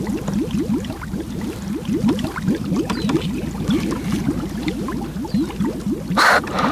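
Water gurgling and bubbling, a steady run of quick short rising bubble sounds, with a brief loud splash-like rush of noise about six seconds in.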